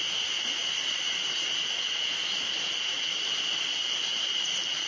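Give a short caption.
A chorus of spring cicadas singing, a steady, high-pitched buzzing drone that does not let up.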